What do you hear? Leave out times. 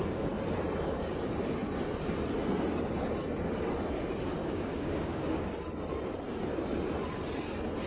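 Empty steel coal wagons of a long Babaranjang freight train rolling past on a curve: a steady rumble of steel wheels on rail with scattered clicks over the rail joints and thin wheel squeal now and then.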